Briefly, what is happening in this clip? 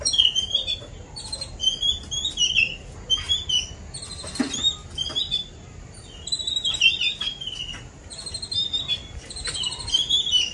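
Babblers calling in a rapid chatter of short, harsh calls, one after another, as adults feed their caged chicks.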